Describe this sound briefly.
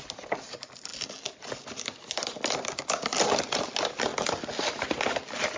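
Action figure's plastic blister packaging crinkling and crackling as hands pull and tear it away from its cardboard backing card.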